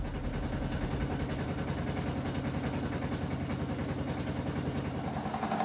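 Motorboat engine running steadily with a fast, even pulsing, together with the rush of water along the hull. The low pulsing thins out just before the end.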